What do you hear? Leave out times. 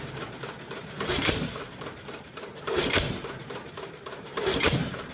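Nelson Brothers hit-and-miss engine running on its first start, fired by a battery and coil.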